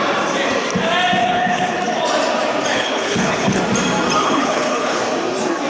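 Futsal play in a sports hall: the ball thudding as it is kicked and bounces on the wooden court, among shouts from players and spectators.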